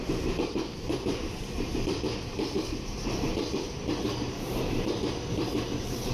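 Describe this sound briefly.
Red Meitetsu electric train running along the station platform. Its wheels clack over the rail joints in a quick, uneven run under a steady rumble. The clacking fades as the train moves off.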